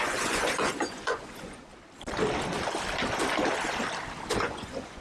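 Water splashing and washing against the side of a fishing boat, with a few sharp knocks; the splashing eases about two seconds in, then picks up again.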